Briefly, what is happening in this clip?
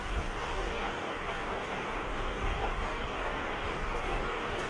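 Shantui bulldozer's diesel engine running steadily while working, with a dense continuous machine noise.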